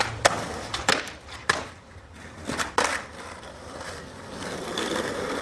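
Skateboard on street asphalt: about five sharp clacks of the board against the road in the first three seconds, over the noise of the wheels rolling. The rolling noise grows louder and steadier near the end.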